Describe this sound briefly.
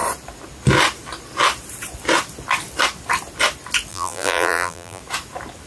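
Close-miked chewing of hand-eaten rice and dal with fried okra and potato fry.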